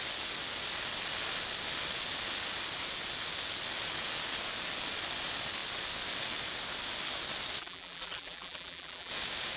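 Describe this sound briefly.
Steam locomotive's safety valves blowing off.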